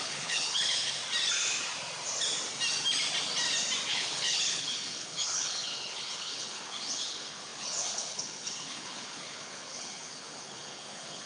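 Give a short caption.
Birds chirping in the trees.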